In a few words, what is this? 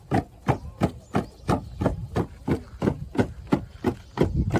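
drum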